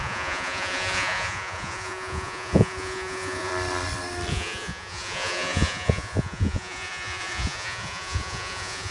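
SAB Goblin 420 electric radio-controlled helicopter in flight: the whine of its motor and rotor shifts up and down in pitch as it flies about. Several short low thumps on the microphone break in, the loudest about three and six seconds in.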